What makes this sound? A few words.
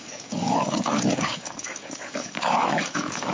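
dog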